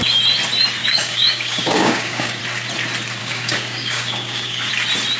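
A hatch of newly hatched bobwhite quail chicks peeping continuously, a dense chorus of short high chirps. A single knock sounds about two seconds in.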